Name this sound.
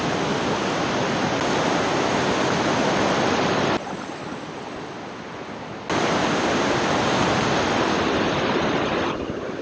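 whitewater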